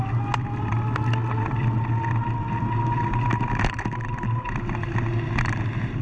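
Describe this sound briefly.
Vehicle driving on a wet road.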